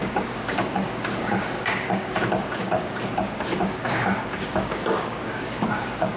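Hand ratchet and socket clicking in short, repeated strokes, about two to three a second, as the door hinge bolts are worked loose. The clicking starts about half a second in.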